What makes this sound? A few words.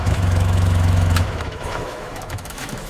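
UTV engine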